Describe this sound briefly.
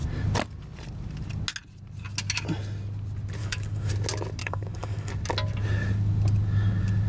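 Scattered small metallic clicks and clinks of a socket on a long extension as a bolt is started by hand into a car's aluminium oil pan. A steady low hum runs underneath.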